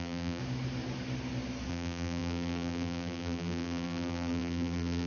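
Steady low machine hum with a faint hiss.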